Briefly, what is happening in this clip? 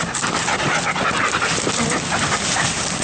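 Podenco andaluz hunting dog panting hard while pushing through dry scrub, with a dense rustle of brush and a few sharp snaps, the loudest sounds, scattered through.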